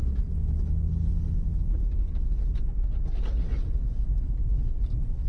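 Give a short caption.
Toyota 4Runner's 4.7-litre V8 engine running steadily at low revs, with scattered clicks and rattles from the truck moving over a rough trail.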